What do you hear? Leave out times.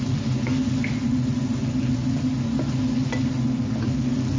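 Chicken, onion and green pepper sizzling in a hot non-stick wok as a wooden spatula stirs and scrapes them, with occasional light knocks of the spatula on the pan. A steady low hum runs underneath.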